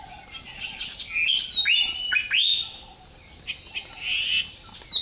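Songbirds chirping and calling: a run of short, clear notes that swoop in pitch, loudest between about one and a half and three seconds in, with scattered calls after.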